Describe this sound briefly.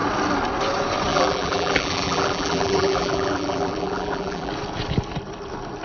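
1/10-scale Traxxas TRX-4 RC crawler's electric motor and gears whining, the pitch rising and falling with the throttle, over the rough noise of the truck crawling across the terrain, with scattered small knocks.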